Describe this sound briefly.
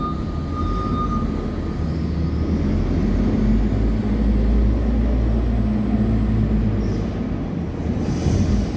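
Wheel loader's diesel engine running under load as the machine drives and pushes loose stone.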